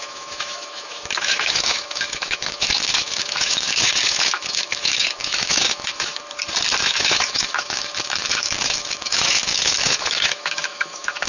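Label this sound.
plastic packaging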